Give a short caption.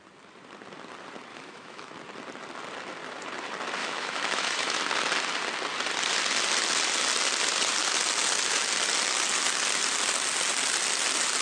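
Heavy tropical downpour hissing on the ground and leaves.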